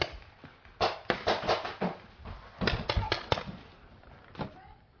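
Paintball markers firing: a series of sharp pops in irregular bursts, thickest in the middle, trailing off near the end.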